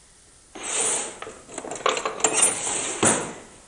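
Scraping and clattering on a floured kitchen work counter as utensils are handled, lasting about three seconds, with a few sharper knocks and the loudest near the end.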